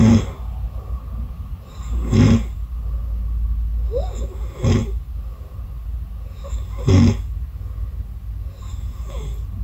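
A person snoring in deep sleep: four loud snores, one roughly every two and a half seconds, with fainter breaths between them.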